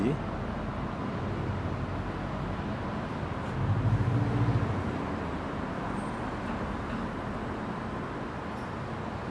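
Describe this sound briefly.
Steady background traffic noise with faint voices.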